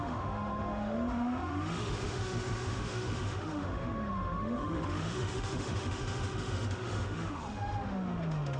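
Toyota Supra Mk4's 2JZ-GTE straight-six heard from inside the cabin while drifting: the revs swing up and down three times and then fall away steadily near the end, with tyres skidding.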